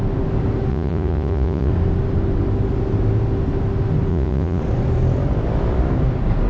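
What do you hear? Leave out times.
A car idling at a stop with a low rumble and a steady hum.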